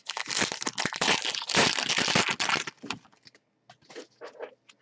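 A pack of baseball trading cards being torn open by hand: the wrapper crackles and crinkles for about three seconds, then light rustles and clicks as the cards are pulled out.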